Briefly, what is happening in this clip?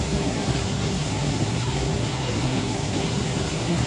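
Cabin noise of a Boeing 767 in cruise at 34,000 feet: a steady, low rush of airflow and the twin turbofan engines.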